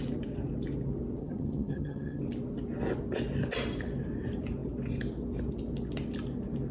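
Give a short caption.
Close-up chewing of boiled seafood, with scattered sharp cracks and snaps as crab shells are broken and picked apart by hand.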